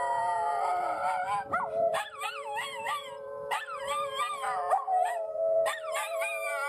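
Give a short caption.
Miniature schnauzers howling along with a tornado siren. The dogs' wavering howls rise and fall over the siren's steady chord of two held tones.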